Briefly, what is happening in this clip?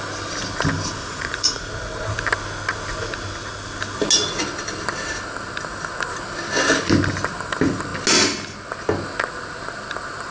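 Scattered kitchen clicks and knocks, metal and handling noises around the stove.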